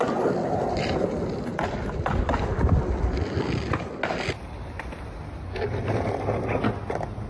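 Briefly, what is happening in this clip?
Skateboard wheels rolling over skatepark concrete.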